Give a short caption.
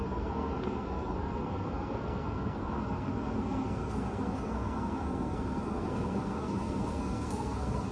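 Steady hum of city road traffic from the streets below.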